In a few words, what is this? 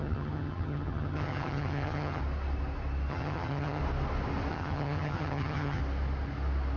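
diesel locomotive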